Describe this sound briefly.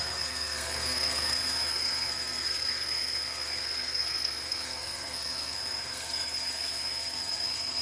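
2014 Toyota Tundra's 5.7-litre V8 running with a steady high-pitched squeal from the drive belt system, a squeal that is traced to the drive belt tensioner.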